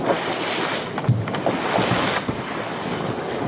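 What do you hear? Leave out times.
Wind buffeting the microphone over sea water slapping against a small open boat's hull, with a few sharp knocks.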